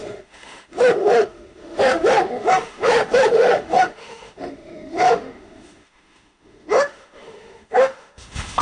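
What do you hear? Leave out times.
A dog barking repeatedly in quick runs of several barks, with short pauses between the runs.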